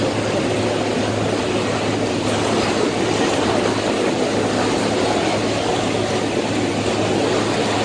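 Steady low hum of a ferry's engine under a constant rushing of water and air, unchanging throughout.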